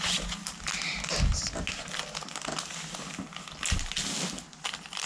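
Small plastic accessory packets crinkling in the hands and being torn open: irregular crackling, with a louder crackle about three and a half seconds in.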